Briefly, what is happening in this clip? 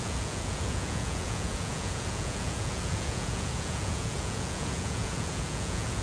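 Steady roar of falling water from the Iguazú waterfalls.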